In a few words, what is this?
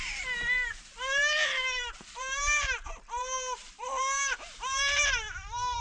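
baby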